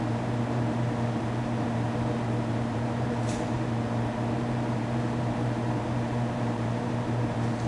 Household Air Conditioner Window Mounted 02
Household Air Conditioner Window Mounted
Conditioner, Household, Mounted, Window